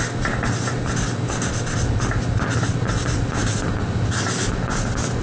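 Felt-tip marker writing on a paper flip-chart easel pad: a run of short, scratchy pen strokes as a word is written out letter by letter.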